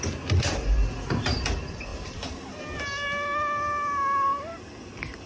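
A few clicks and knocks as a door knob is turned and a door opened. About two and a half seconds in, a cat gives one long meow, held on one pitch for nearly two seconds and rising briefly at the end.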